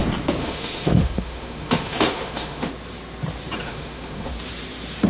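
Sealed cardboard boxes of trading cards being handled and set down on a table: a handful of short, soft knocks with faint handling noise between them.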